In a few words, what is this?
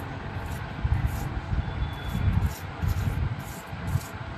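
broom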